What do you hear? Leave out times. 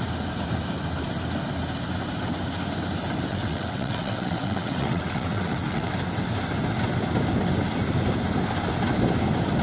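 Rice combine harvester running as it cuts, a steady engine hum with the rattle of its cutting and threshing machinery.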